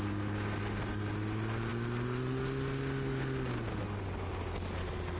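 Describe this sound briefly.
Arctic Cat 1100 turbo snowmobile's three-cylinder four-stroke turbo engine with an MBRP exhaust, running hard at high speed.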